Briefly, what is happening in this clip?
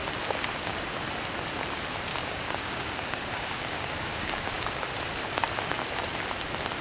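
Steady rain falling on dry leaves and brush, with scattered sharp drops landing close by.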